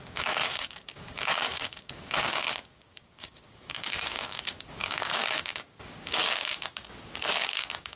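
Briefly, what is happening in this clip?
Crunchy, crumbly dried foam squeezed and broken apart between fingers.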